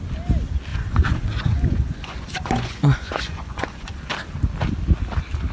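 Footsteps on sandy, stony ground, with scattered irregular knocks and faint distant voices.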